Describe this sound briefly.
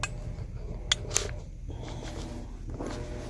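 Scattered light taps, clicks and rustling of kittens playing on the floor.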